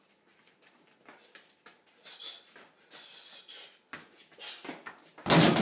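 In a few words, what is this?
martial arts drill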